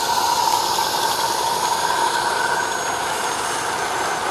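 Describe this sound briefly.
G scale live steam model locomotive, a Roundhouse Lady Anne, running along the garden track with its wagons: steam hissing and wheels running on the rails.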